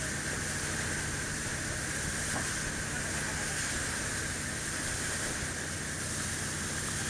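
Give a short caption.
A riverboat's engine running steadily under way, a constant low drone with a steady rushing noise over it.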